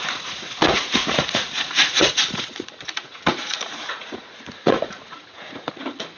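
Axe splitting a firewood round on a chopping block: one sharp strike about half a second in, the loudest sound, followed by a clatter of wood. A few more sharp wooden knocks and thuds follow.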